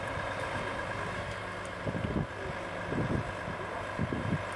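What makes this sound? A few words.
truck engine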